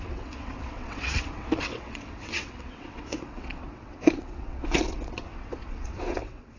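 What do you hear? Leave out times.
Irregular clicks, taps and scrapes of hands handling a plastic outdoor wall lantern while fastening it to the wall.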